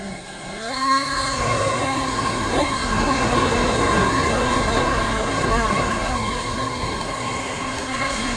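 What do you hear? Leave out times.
Electric motor and propeller of a Dynam Snow Bird RC plane, heard from a camera on board: a steady, high whine with wind rushing past the microphone.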